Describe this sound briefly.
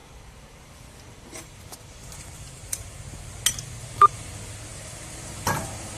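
Scattered sharp metallic clinks and taps as steel tools and wheel-hub parts of a car's front brake disc assembly are handled.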